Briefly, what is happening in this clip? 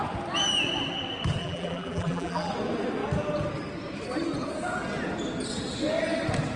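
Volleyball play in a large sports hall: repeated thuds of the ball being hit and striking the court.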